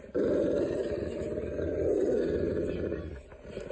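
Dog growling in play: one long, rough growl that starts just after the beginning and fades out about three seconds in.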